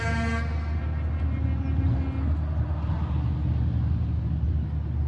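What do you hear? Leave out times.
Semi-truck air horn blowing from a passing truck convoy.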